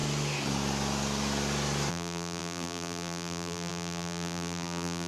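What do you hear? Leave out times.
Modified diesel tractor engine running hard and steadily under load, its pitch wavering slowly up and down, with people's voices over it.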